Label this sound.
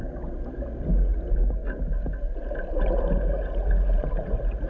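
water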